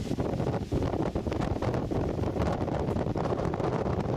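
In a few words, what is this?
wind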